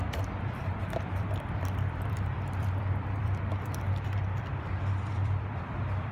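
Steady low hum of distant traffic, with faint scattered ticks.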